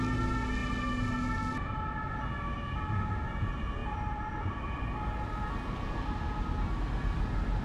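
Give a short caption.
Two-tone police siren wailing, its pitch stepping back and forth between notes, over the rumble of city traffic.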